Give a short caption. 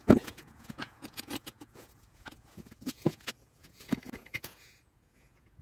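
Hand tools and small metal parts being handled: irregular clicks, clinks and knocks.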